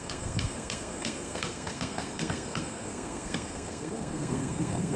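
Insects droning steadily at a high pitch, with a quick run of about ten sharp clicks, roughly three a second, in the first three seconds and one more a little later.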